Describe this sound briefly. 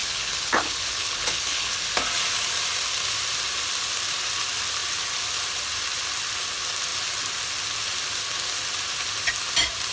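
Chopped onion, sweet pepper, spring onion, thyme, garlic and ginger sizzling steadily in hot oil in an aluminium pot, while a spatula stirs them.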